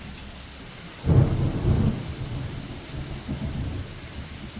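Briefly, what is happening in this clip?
Thunderstorm: steady rain with repeated rolls of thunder.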